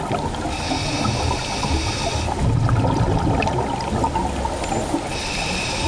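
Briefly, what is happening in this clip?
A scuba diver breathing through a regulator underwater, about five breaths.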